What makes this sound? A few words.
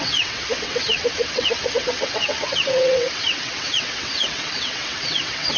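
chicken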